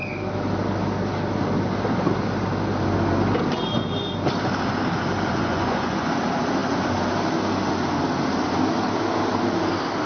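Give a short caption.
Diesel engines of heavily loaded lorries labouring slowly through mud, a steady loud drone.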